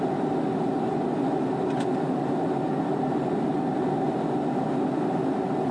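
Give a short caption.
Steady cabin noise of an airliner in level flight, heard from inside the cabin: an even rushing hum of airflow and jet engines that does not change.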